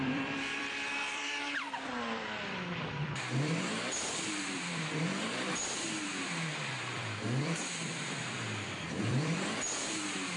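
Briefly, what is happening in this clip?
A car's engine passing on a track.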